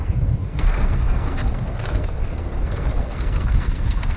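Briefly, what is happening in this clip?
Wind rumbling on a helmet-mounted camera's microphone during a fast mountain-bike descent, with tyres rolling over dirt and rock and the bike rattling in scattered sharp clicks.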